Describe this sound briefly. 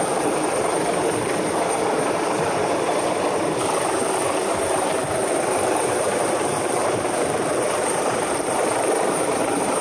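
Helicopter close overhead, a steady loud rotor and engine drone with a thin high whine above it.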